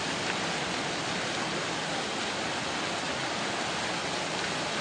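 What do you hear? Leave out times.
Indoor fountain's water jets splashing down into the basin, a steady, even rush of falling water, with a faint murmur of voices behind it.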